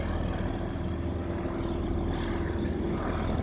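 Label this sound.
engine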